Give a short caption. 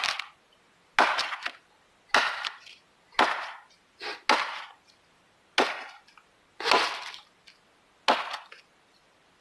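Husqvarna 26-inch multi-purpose axe chopping a felling notch into a standing tree trunk.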